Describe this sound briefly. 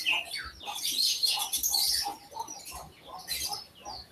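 Small birds chirping: many short, quick high-pitched calls, some sliding down in pitch, coming irregularly.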